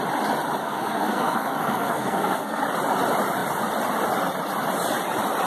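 Mountain stream rushing over a rocky cascade: a steady wash of white water.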